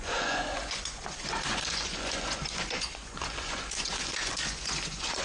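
A gloved hand feeling around a vehicle's wiring harness and engine parts, making rustling and scattered light clicks and taps, with a couple of sharper ticks near the end.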